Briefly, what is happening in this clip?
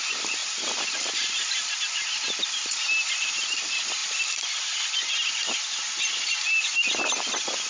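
Savanna bush ambience: birds chirping over a steady high hiss, with scattered faint crackles and snaps.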